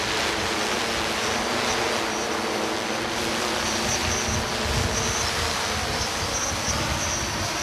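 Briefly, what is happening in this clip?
Multirotor drone's propellers whirring steadily with a high whine.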